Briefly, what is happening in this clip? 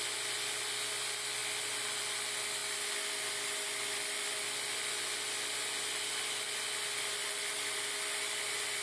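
Belt grinder running with a steel push-dagger blade, cut from a planer blade, held against the abrasive belt to grind its bevels: a steady, even hiss over a few constant tones.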